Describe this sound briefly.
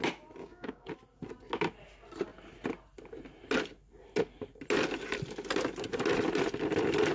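Plastic clicks and knocks from a toy garbage truck being handled.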